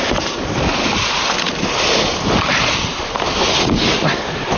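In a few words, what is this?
skis on snow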